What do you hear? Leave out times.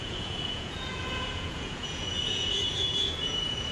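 Bus stand traffic noise.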